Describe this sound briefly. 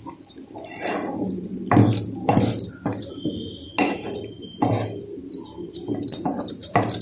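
Wooden spatula stirring a thick dry-fish thokku in a nonstick pan as it cooks down until the oil separates.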